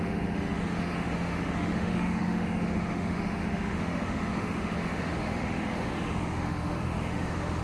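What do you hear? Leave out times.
Volvo EC700B excavator working while loading trucks: its diesel engine runs steadily under load.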